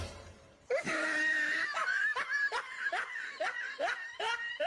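Laughter: a loud run of short, repeated high laughs, about two or three a second, starting about half a second in after a brief noisy burst.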